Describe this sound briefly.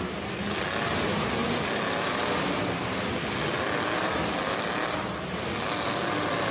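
Several demolition derby cars' engines revving hard together as a heat gets under way on the green flag, with the bangs of cars crashing into each other.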